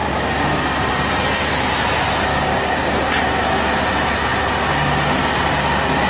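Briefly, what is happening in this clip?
An electric air blower running steadily, a rushing of air with a faint whine.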